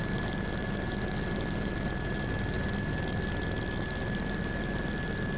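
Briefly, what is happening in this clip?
Helicopter in flight, heard from on board: a steady engine and rotor drone with a thin, steady high whine over it.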